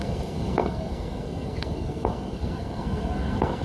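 Three sharp knocks, about a second and a half apart, each with a short ring, over a steady low background hum.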